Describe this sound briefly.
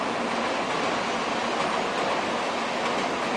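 Tokaido Shinkansen N700-series train passing slowly over an elevated viaduct.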